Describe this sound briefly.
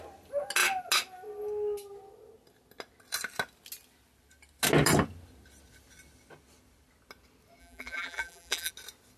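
Pliers working a metal part loose from a radio transceiver's chassis: scattered sharp clicks and clinks of metal on metal.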